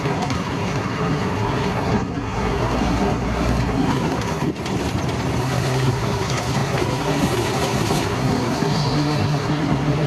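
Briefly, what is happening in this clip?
Steady engine and road noise heard from inside the cabin of a vehicle driving along a paved road.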